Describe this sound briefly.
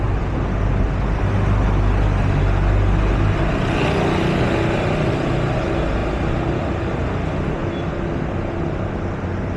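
Street traffic: vehicles passing one after another over a steady road noise, with engine hum swelling and fading several times.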